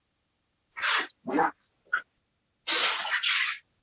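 Karate kata practice: a handful of short, rushing bursts of noise, breath-like or cloth-like, broken by silences, as students move through their techniques.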